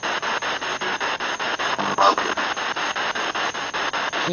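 Spirit box sweeping through radio stations: hissing static chopped into rapid, even pulses, several a second. About two seconds in comes a brief louder snatch of broadcast-like voice.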